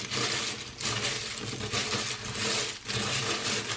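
A hand rummaging through a pot of small charms, mostly wooden letter tiles and beads, making a continuous rattling clatter of many small clicks.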